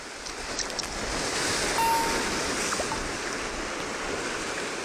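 Sea surf washing and breaking against concrete tetrapods, a steady loud rush that swells to its loudest about two seconds in.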